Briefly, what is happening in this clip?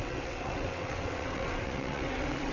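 Seibu 2000 series electric train accelerating away.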